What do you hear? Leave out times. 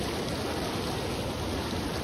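The Ganges river rushing past, fast and turbulent, a steady roar of churning water over rough standing waves.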